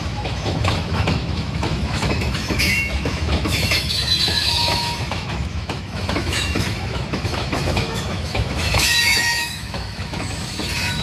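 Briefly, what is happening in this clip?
Loaded freight hopper cars rolling past with a steady low rumble.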